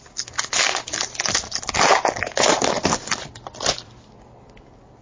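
Foil wrapper of a 2017 Panini Elite Extra Edition baseball card pack crinkling and tearing as it is ripped open and pulled off the cards, a run of crackles that stops about three and a half seconds in.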